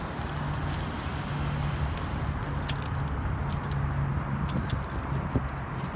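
Light metallic clinks and jingles, most of them in the middle of the clip, over a steady low car rumble.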